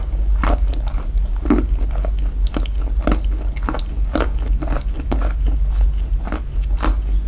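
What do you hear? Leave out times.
Close-miked biting and chewing of dry grey clay.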